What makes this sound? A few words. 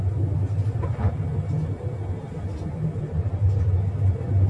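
train horn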